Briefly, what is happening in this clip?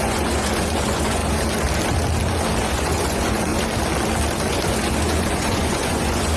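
Steady rush of splashing and spraying water at a pole-and-line fishing boat's stern as skipjack tuna are hauled aboard, over the low steady hum of the boat's engine.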